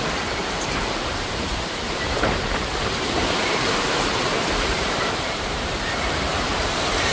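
Steady rain falling in a thunderstorm, an even hiss with a few faint ticks of drops.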